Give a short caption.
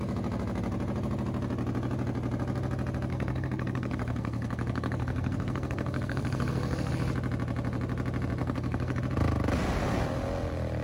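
Nitro-burning Top Fuel drag motorcycle engine running loud and steady at the starting line.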